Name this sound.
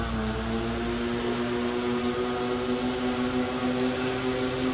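car burnout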